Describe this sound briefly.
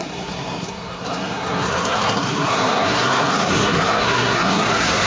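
Dirt bike engines revving up and down as they ride the track, the pitch rising and falling with the throttle.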